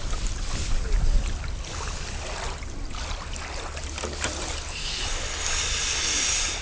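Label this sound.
wind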